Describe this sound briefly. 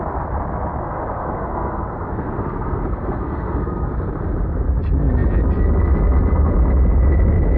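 A vehicle heard from on board as it pulls away and picks up speed.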